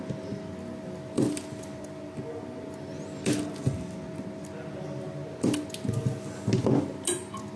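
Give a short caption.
Battery spot welder firing as nickel strip is welded to the pack's cells and circuit board.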